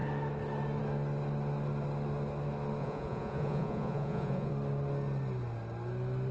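Yamaha 9.9 hp two-stroke kicker outboard running steadily as it pushes a loaded 17-foot boat along, over the wash of water; its note drops slightly about three-quarters of the way through.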